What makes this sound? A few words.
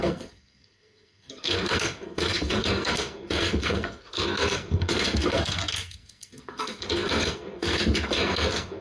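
coin mechanism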